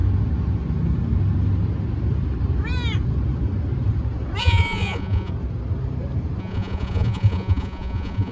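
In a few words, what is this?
cat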